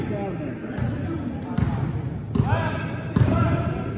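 A basketball dribbled on a gym floor: four bounces, a little under a second apart, with a voice shouting over the later ones.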